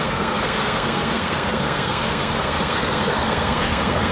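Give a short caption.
Tour helicopter running on the ground, its turbine engine and turning rotor making a steady noise.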